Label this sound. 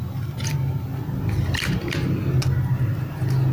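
phone case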